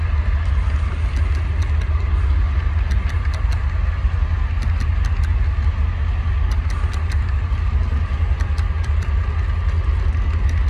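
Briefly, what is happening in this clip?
Model train running on a layout: a steady low hum and whine with frequent light clicks.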